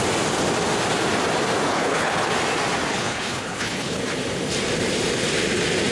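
Ocean surf washing up on the beach, a steady rushing noise mixed with wind on the microphone; it eases a little in the middle and swells again near the end.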